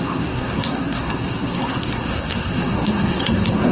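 Handling noise of a pool flow switch in its packaging: light rustling with a few sharp clicks, one about a second in and two close together near the end.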